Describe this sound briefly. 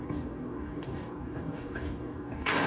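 Scattered knocks and rustles of things being handled in a kitchen.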